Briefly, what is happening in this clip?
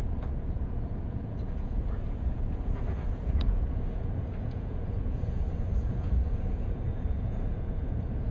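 Steady low rumble of a Korail passenger train carriage heard from inside as the train runs, with a few faint clicks and knocks.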